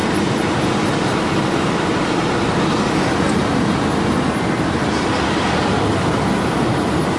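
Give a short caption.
Steady road and engine noise of a moving car, heard from inside its cabin.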